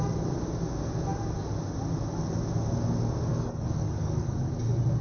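Road traffic passing close by: motorcycles and minibuses driving past with a steady engine rumble and tyre noise. A single sharp click is heard about three and a half seconds in.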